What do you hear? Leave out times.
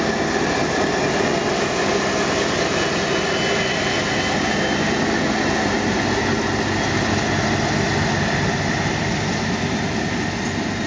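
Class 56 diesel locomotive's Ruston-Paxman 16-cylinder engine working under power as the locomotive pulls away.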